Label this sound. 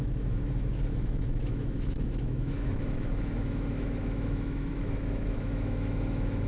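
bus engine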